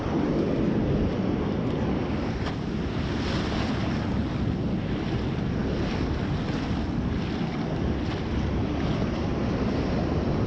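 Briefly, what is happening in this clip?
Heavy storm surf breaking and washing up a sandy beach in a steady rush, with wind rumbling on the microphone.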